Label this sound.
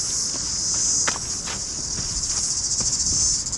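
insects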